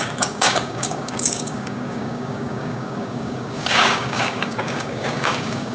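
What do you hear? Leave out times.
Canadian silver half dollars clinking against one another as they are picked up and stacked.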